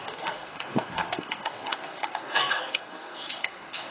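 A Rottweiler chewing and gnawing on a raw pork shoulder: a run of irregular clicks and smacks from its jaws and teeth on the meat and bone, with a couple of louder clicks near the end.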